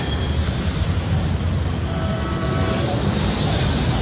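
Steady city traffic noise, a low, even hum of passing vehicles, loudest at the start. A brief thin tone sounds for about a second, two to three seconds in.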